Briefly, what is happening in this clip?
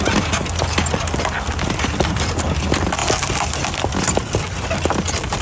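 Horse hooves clip-clopping in uneven steps.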